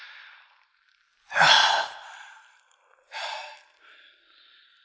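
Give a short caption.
A man breathing hard in ragged gasps and heavy exhales, in four bursts.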